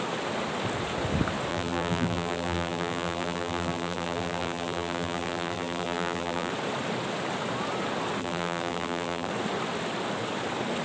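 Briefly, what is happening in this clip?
A shallow, rocky river rushing steadily over stones and small rapids.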